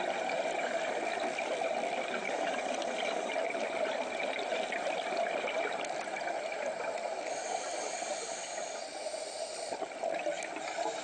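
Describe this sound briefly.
Underwater bubbling and gurgling, likely from a diver's exhaled bubbles, heard through an underwater camera.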